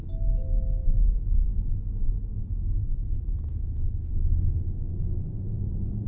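Nissan V37 Skyline's 3-litre V6 turbo accelerating, heard inside the cabin as a low rumble of engine and road noise that gets louder as the car pulls away. Two short tones sound about half a second in.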